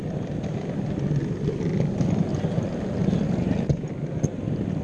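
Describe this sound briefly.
Gauge O model locomotive running along the track, heard from a camera riding on its bufferbeam: a steady rumble of motor and wheels on rail, with an occasional faint click.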